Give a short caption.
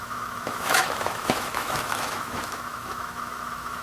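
Cardboard box being turned over in the hands.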